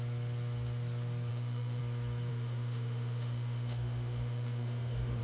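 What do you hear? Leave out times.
Steady electrical mains hum.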